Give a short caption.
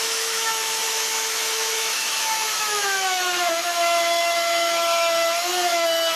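Makita 0910 hand router starting up and rising to a steady high whine.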